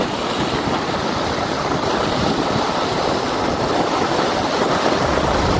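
Skis sliding at speed over groomed snow: a steady rushing hiss.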